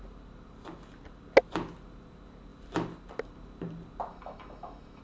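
Kitchen knife chopping down onto a tablet's film-protected screen: a run of sharp, irregular taps and clicks as the blade strikes the screen, the loudest one a little under one and a half seconds in.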